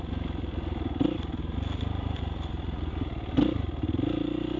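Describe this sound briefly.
Yamaha YZ dirt bike engine running on a trail ride, the throttle opening and closing so the engine note rises and falls several times, with a few knocks and rattles from the bike over rough ground.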